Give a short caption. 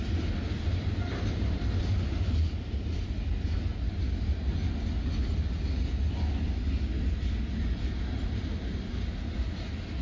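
Freight train cars, tank cars and boxcars, rolling past with a steady low rumble and clickety-clack of steel wheels over the rail joints.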